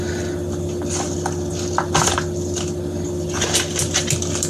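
Soft rustling and light crinkling of spring mix salad leaves picked through by hand in a plastic bowl, a few rustles about two seconds in and a cluster near the end, over a steady low hum.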